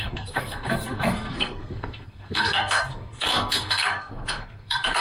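Irregular light metallic clinking and clicking of exhaust nuts and hand tools being handled while a scooter's exhaust is taken off. The clinks come thicker and louder about halfway through.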